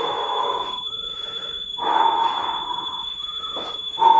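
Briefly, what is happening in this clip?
A person blowing into cupped hands to make a hollow, breathy hand whistle: two longer held notes.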